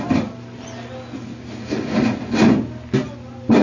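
Galvanized sheet-metal panel being slid into a sheet-metal channel frame: a few short scrapes and knocks of metal on metal, the loudest and sharpest near the end.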